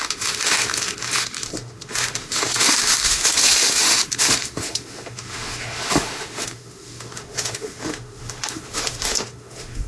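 Crinkling and rustling of packaging as a box of rickrack trim is rummaged through, with a sharper click about four seconds in.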